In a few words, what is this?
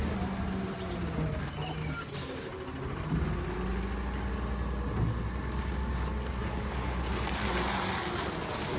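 garbage truck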